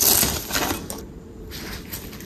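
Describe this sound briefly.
Foil candy wrapper crinkling as it is opened and the sour paper candy strip is pulled out.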